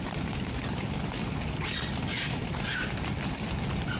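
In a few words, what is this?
animal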